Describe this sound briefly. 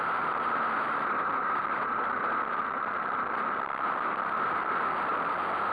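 Small-displacement pit bike engine heard onboard while riding a dirt track, revving up and down several times through the turns over a steady hiss of wind and ground noise.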